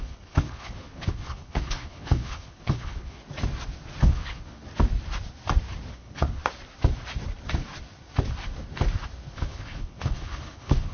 Carpet Dress Shoes
Dress shoes making various noises on a carpet. Recorded using a Sennheiser MKH-50 and a Gyraf G9 preamp.
shuffling, walk